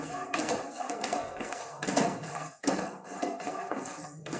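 Peanuts being stir-fried in a little oil in a kadhai, rattling and scraping against the pan in irregular strokes of a wooden spatula.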